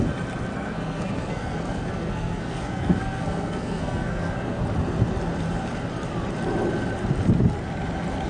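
A boat's engine running with a steady low hum over water noise, while wind buffets the microphone in irregular low thumps.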